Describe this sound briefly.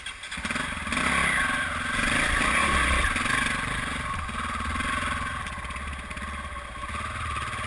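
Dirt bike engine running under load, its revs rising and falling again and again as it climbs a rocky trail, heard from the rider's helmet. Scattered knocks and clatter from rocks.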